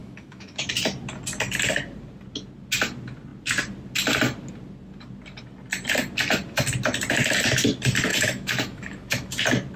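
Computer keyboard typing in quick runs of keystrokes with short gaps, pausing briefly about four and a half seconds in, then a longer, denser run of keys.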